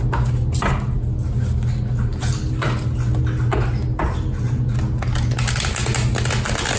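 A deck of tarot cards being shuffled by hand: scattered single taps and flicks of the cards, then a quick run of card clicks near the end. A steady low hum sits underneath.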